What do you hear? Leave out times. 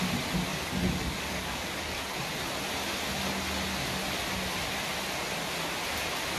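Steady heavy rain falling.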